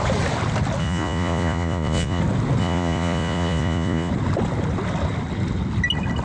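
Steady wind noise on the microphone with water lapping at the shore, a single sharp click about two seconds in and a brief high chirp near the end.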